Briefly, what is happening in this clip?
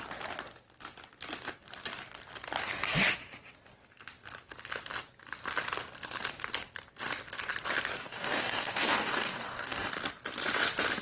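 Cracker packet crinkling as it is handled, in irregular crackly bursts with short pauses between them.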